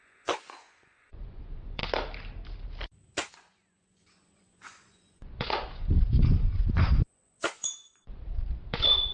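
About four sharp cracks of a spring-piston break-barrel air rifle firing pellets, separated by abruptly cut stretches of rumbling noise, with a short ringing ping just before the last crack.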